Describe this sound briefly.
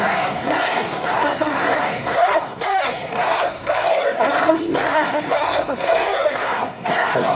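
Mikoshi bearers shouting a rhythmic carrying chant in chorus as they carry the portable shrine. The many voices keep up a steady beat of short calls without a break.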